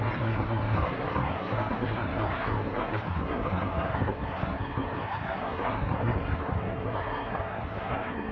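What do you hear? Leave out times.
Four Westland Lynx helicopters flying past overhead in formation.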